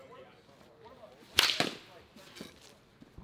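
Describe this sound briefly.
Baseball bat hitting balls in a batting cage.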